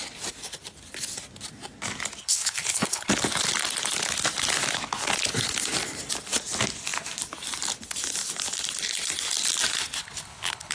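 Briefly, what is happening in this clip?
Foil wrapper of a Panini Contenders football card pack crinkling and tearing as it is handled and opened.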